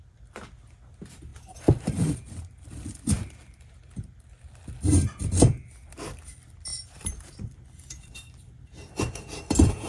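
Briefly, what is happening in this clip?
Metal VW air-cooled engine parts being handled and set down on a workbench: irregular clinks, knocks and scrapes in about half a dozen separate bursts.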